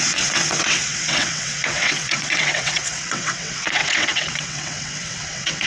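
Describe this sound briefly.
Liquid nitrogen boiling with a loud hiss in a metal tin as a room-temperature plastic X-Wing miniature is dipped into it.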